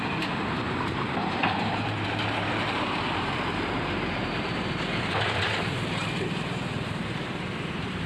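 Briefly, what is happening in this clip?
Road traffic on a bridge: trucks and other vehicles passing in a steady wash of noise.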